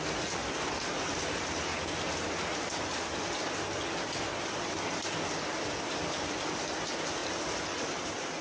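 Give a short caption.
Steady rain falling, with scattered sharp drip ticks.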